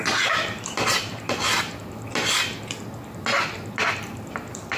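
A metal fork scraping and clinking on a plate as it digs into and cuts a fried pork chop, about ten short scrapes at an uneven pace.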